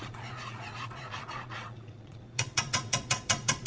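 Wire whisk stirring hot chocolate in a metal saucepan: a soft scraping at first, then a quick run of about ten sharp taps, about seven a second, as the wires clink against the pan. A steady low hum runs underneath.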